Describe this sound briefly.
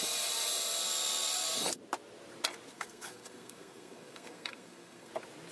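DeWalt cordless drill boring pocket holes through a board held in a pocket hole jig.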